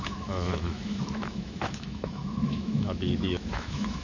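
Footsteps on a dirt trail, with a few sharp clicks and other people's voices in the background.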